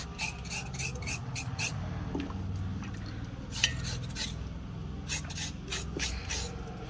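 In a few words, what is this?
carrot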